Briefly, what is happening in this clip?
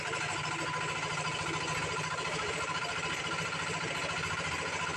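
Small Yanmar single-cylinder diesel engine running steadily under load, driving an abaca fiber stripping machine while abaca stalks are pulled through its blade: an even, rapid engine chatter with a steady high tone over it.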